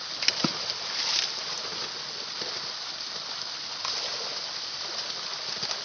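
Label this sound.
water splashing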